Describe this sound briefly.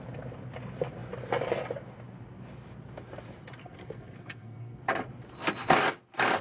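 A 10 mm socket on a ratchet works the bolts that hold the truck's plastic underbody cover: bursts of ratcheting and metal-on-plastic scraping.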